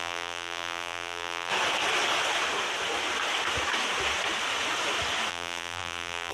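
Cave stream running over rocks, a steady rushing hiss of water, with a few light clicks about three to four seconds in. Near the end the water suddenly gets louder.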